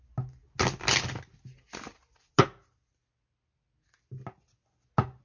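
A deck of oracle cards being taken up and handled on a table: a handful of sharp taps and knocks, with short rustling bursts of cards being shuffled.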